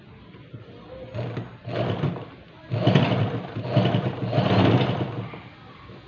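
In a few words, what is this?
sewing machine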